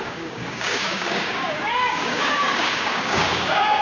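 Ice hockey play: skates scraping across the ice in hissing bursts, with players shouting.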